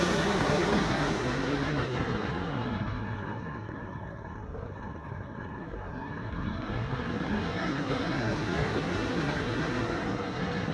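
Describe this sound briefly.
Airflow rushing over the microphone of a camera mounted on the wing of a radio-controlled glider in flight, a loud, steady roar of wind noise with no clear engine note.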